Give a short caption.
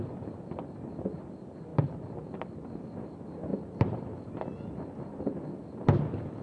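Fireworks display: a steady crackle from burning set-piece fireworks.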